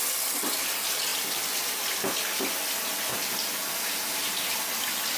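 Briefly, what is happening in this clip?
Kitchen tap running steadily.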